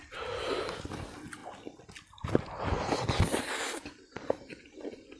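Close-miked eating by hand: wet mouth smacking and chewing as a handful of rice and pork fry goes into the mouth, with many small clicks and two longer noisy stretches of sucking and breathing.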